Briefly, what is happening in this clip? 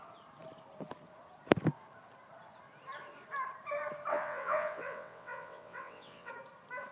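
A pack of hounds baying in the distance, the cry of hounds running a fox.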